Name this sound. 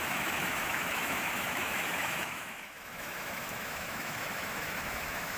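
running water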